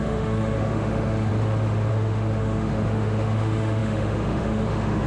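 Scag Tiger Cat zero-turn mower running steadily at cutting speed while mowing grass, its engine and spinning 61-inch deck blades heard close up from the operator's seat.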